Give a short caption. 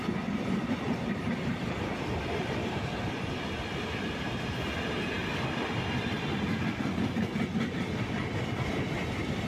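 A Mercitalia Rail E652 electric locomotive passes, hauling a container freight train.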